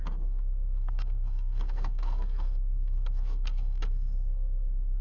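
Saab 900's engine idling, a steady low rumble heard from inside the cabin, with scattered sharp clicks and light knocks from parts and wiring being handled.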